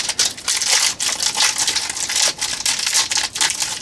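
Foil wrapper of a trading card pack crinkling in quick, irregular rustles as it is pulled open and the stack of cards is slid out.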